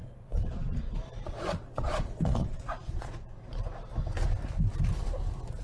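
Clear plastic shrink wrap being torn and pulled off a cardboard trading-card hobby box: irregular crinkling and crackling of the cellophane, with a few louder rustles.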